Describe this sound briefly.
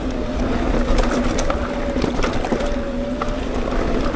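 Mountain bike ridden over a dirt trail: steady tyre and wind noise with scattered rattles and knocks from the bike, under a steady hum.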